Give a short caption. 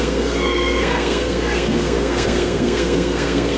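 House cats meowing.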